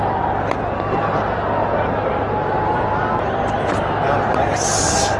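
Sharp crack of a cricket bat hitting the ball about half a second in, over a steady stadium crowd murmur. Two smaller knocks come near the end, followed by a brief high hiss.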